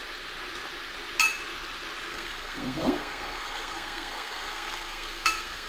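A metal spoon clinks twice against a glass bowl of ground spice, each clink ringing briefly. Underneath is the steady sizzle of onions and chicken frying in a stainless steel pot. A brief rising sound comes about two and a half seconds in.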